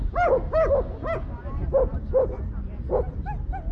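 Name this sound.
dog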